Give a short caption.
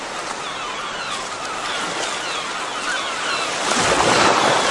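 Steady outdoor rushing noise with many faint, short bird calls throughout.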